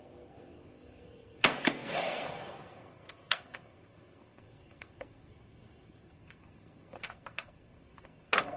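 A Vetterli 1870/87/15 rifle converted to 6.5mm Carcano, loaded with a reduced cast-bullet load, fires one shot about one and a half seconds in, with a long echoing tail. Afterwards the stiff bolt is worked by hand in a string of metallic clicks and clacks, with a harder clack near the end.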